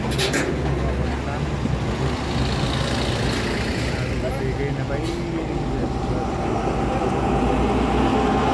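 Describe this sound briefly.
Slow, congested road traffic: cars, trucks and scooters running past, with car horns sounding now and then.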